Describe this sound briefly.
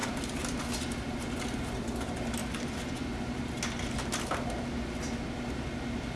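Kittens scrabbling at a plastic milk crate and scampering on a concrete floor: scattered clicks and taps, about a dozen, over a steady hum.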